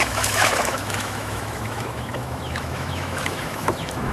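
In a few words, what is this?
fish splash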